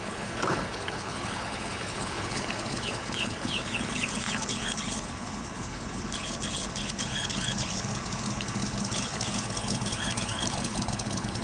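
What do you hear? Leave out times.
A vehicle engine idles steadily with a low hum.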